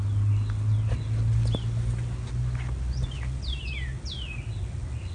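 Birds calling outdoors: a few quick down-slurred whistles, mostly about two and a half to three and a half seconds in, over a steady low hum that fades toward the end.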